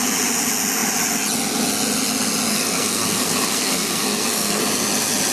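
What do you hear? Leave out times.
Garrett turboprop engine of a Short Tucano T1 running just after start-up: a steady, loud turbine whine over propeller noise.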